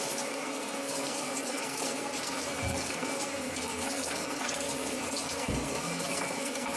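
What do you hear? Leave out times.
Shower water running steadily, with a steady low hum underneath.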